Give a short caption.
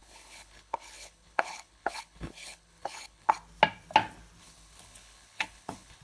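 Wooden spoon stirring onion and a chicken leg in a tagine base, with many sharp taps and scrapes against the pan in two busy spells and a quieter stretch between them; the onion frying faintly in the oil underneath.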